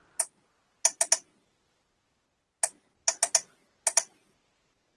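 Sharp clicks of a computer mouse and keyboard, about ten in all, some alone and some in quick runs of two or three, with silence between.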